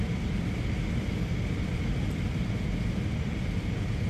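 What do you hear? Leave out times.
Steady cabin noise inside an easyJet Airbus A320 on approach: low rumble of the jet engines and airflow past the fuselage, with a faint high hum above it.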